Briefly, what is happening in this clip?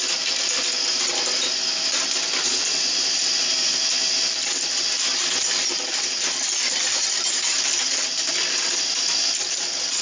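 Meccano marble machine running: metal gears and strips clicking and clinking continuously as glass marbles rattle through the lifting mechanism.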